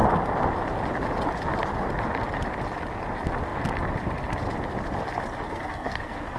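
A mountain bike rolling fast over a dirt and grass trail: steady tyre and wind rumble with a few scattered rattles and ticks from the bike, a little louder at the start.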